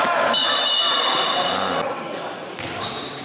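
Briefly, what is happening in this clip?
A handball bouncing repeatedly on a wooden sports-hall floor amid players' shouting voices, all echoing in the large hall.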